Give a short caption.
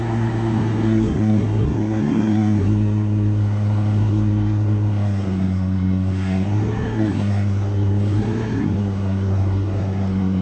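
Rotax 4-TEC 250 engine of a boat running steadily under way during its break-in, with a thin high whine over the engine note.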